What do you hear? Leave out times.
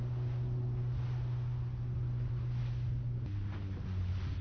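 Yamaha FX HO jet ski running at speed over choppy sea: a steady engine hum with wind on the microphone and water splashing against the hull.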